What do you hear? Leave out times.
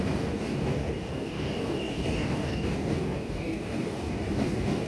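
New York City Subway train running along the elevated station platform, a steady rumble of wheels on rail. Over it runs a high-pitched wheel squeal that jumps in pitch several times.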